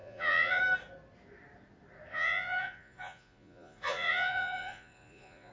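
Domestic cat meowing repeatedly: three drawn-out meows about two seconds apart, each under a second long, with a fourth starting at the very end.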